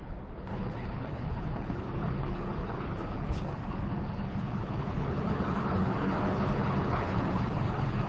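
City street traffic dominated by buses: the engines of a double-decker and a single-decker bus running close by, a steady hum that grows a little louder from about five seconds in.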